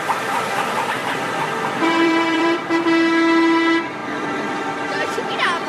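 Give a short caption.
Truck horns sounding in a string of long blasts, several horns at different pitches overlapping.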